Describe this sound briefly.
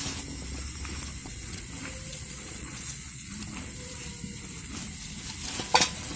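Lambs chewing and tugging at dry sorghum stalks: a steady crackling and rustling of dry fodder.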